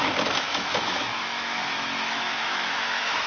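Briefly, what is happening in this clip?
Reciprocating saw (Sawzall) cutting through the steel shock tower and inner fender of a car's front end. It runs almost continuously.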